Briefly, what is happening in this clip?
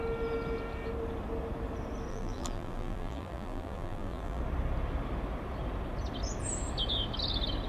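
Class 08 diesel-electric shunter running slowly as it approaches, a steady low engine rumble.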